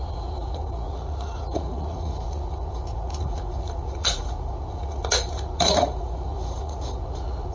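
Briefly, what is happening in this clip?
Paper being handled and pressed on a craft table, with faint rustles and small ticks over a steady low hum.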